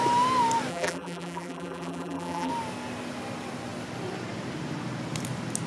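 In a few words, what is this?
engine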